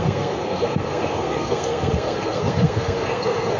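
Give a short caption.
Boeing 787-8 jet engines running at taxi power.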